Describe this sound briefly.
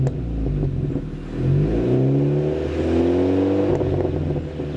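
Chevrolet Cruze with a Magnaflow cat-back exhaust, heard at the tailpipe.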